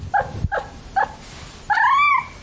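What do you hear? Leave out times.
Kittens mewing: many short, high mews with a few longer rising-and-falling ones.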